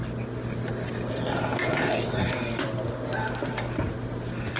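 Kitchen utensils clinking and knocking against a plastic pitcher, a few scattered clicks, with the sharpest knock near the end.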